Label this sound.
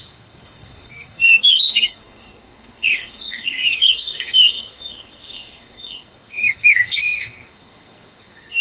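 songbird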